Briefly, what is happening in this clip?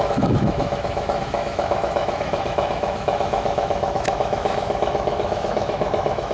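Engine of a small diesel shunting tractor running steadily as it moves a rake of old wooden passenger coaches. A few short knocks from the wheels and couplings come through at intervals.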